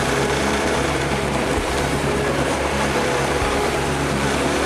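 Steady road-travel noise while riding in city traffic: a rush of wind and road noise with a low engine hum underneath.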